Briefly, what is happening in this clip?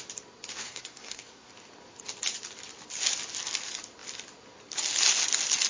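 Crinkly lining of a fabric cat tunnel rustling and crackling in irregular bursts as cats move inside it and paw at it.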